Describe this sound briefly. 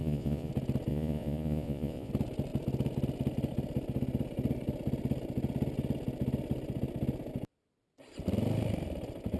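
Yamaha WR450F's single-cylinder four-stroke engine running under way on a dirt bike, its revs rising and falling with the throttle.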